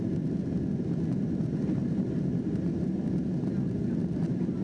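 Steady, loud, low-pitched engine and airflow noise inside the cabin of a Boeing 767-400ER, from its General Electric CF6 turbofans, in the climb after takeoff.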